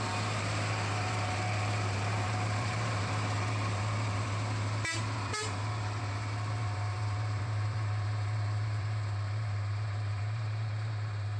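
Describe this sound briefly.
Road-rail truck running away along the railway track, its engine and wheel noise fading steadily as it recedes.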